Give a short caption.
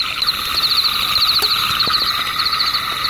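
Frogs calling at night.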